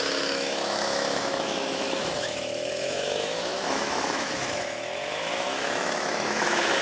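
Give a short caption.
Gasoline snowblower engine running hard as it clears deep snow.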